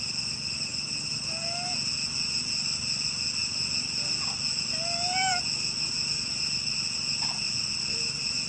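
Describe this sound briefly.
Steady, high-pitched drone of an insect chorus.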